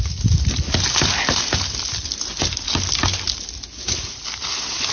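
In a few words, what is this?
brush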